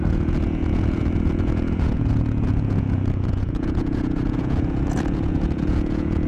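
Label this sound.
motorcycle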